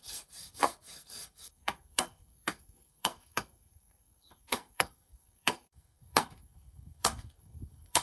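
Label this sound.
knife chopping wood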